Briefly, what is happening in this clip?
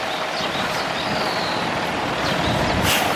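Steady road traffic noise from vehicles running on the adjacent city road, with a faint steady hum. A few short high chirps sound now and then over it.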